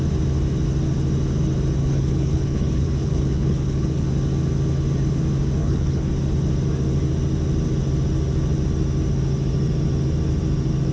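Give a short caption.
Helicopter in steady flight, its engine and rotor giving a loud, constant drone with a deep hum that does not change.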